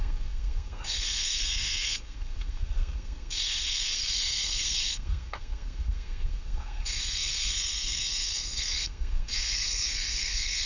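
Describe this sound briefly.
Aerosol can spraying onto a motorcycle's drive chain in repeated hissing bursts.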